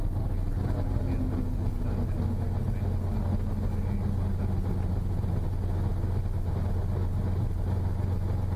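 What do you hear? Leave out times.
Cirrus SR22's 310 hp engine and propeller running at low power after touchdown, heard inside the cabin as a steady low drone.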